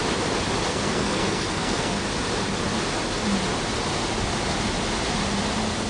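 Risense CF 350 rollover car wash running over a van: a steady rush of spraying water.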